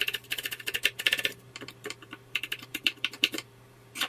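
Chef's knife chopping fresh cilantro on a wooden cutting board: quick runs of sharp taps with short pauses between, and a few single strikes near the end.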